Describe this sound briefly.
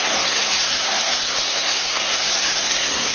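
Heavy hail falling, a steady dense hiss of hailstones hitting the ground.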